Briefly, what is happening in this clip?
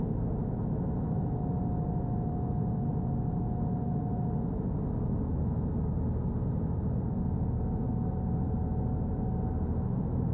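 Khlong Saen Saep express boat's diesel engine running steadily at cruising speed, mixed with the rush of its wake along the hull. A faint wavering tone rides above the engine.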